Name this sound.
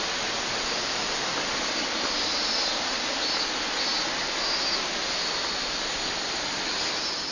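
waterfall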